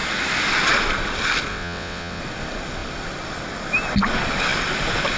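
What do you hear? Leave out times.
Breaking surf washing over and around a camera held at water level: swells of muffled sloshing, with sharp knocks as the water hits the camera.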